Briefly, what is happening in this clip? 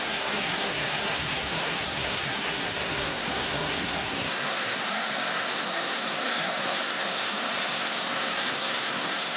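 Steady rush of a waterfall and cascading creek water.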